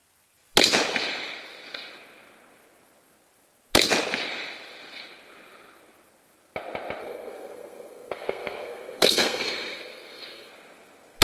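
Four rifle shots from a scoped AR-style semi-automatic rifle fired from the prone position, unevenly spaced a few seconds apart, each a sharp crack that trails off over about a second. A quieter scuffling sound comes before the third shot.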